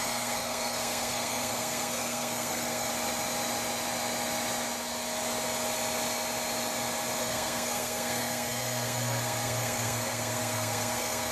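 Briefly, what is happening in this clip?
Bee vacuum running steadily: an electric motor's even whine over a rush of air.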